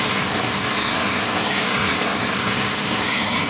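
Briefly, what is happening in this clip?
Pressure washer running steadily: a small engine's even drone under the hiss of the high-pressure water jet from the spray wand.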